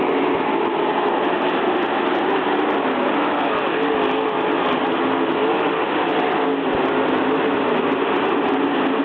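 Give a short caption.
Dirt late model race cars' V8 engines running hard around a dirt oval, a loud steady drone whose pitch wavers slightly as the cars go by.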